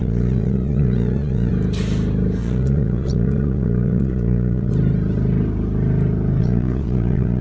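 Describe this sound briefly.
A boat's generator running steadily, a constant engine drone with a fast low pulse.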